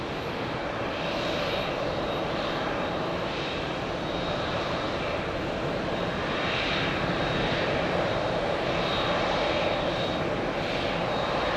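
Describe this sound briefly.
Jet engines of a Boeing 767-300(ER) landing and rolling out along the runway.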